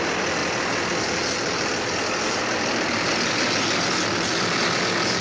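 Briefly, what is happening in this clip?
Tractor engine running steadily, loud and close.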